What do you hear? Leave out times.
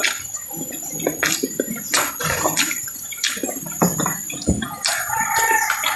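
Scattered soft clicks and taps as food is picked up by hand from ceramic plates.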